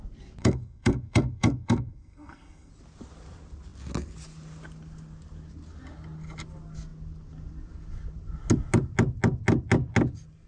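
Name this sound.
hammer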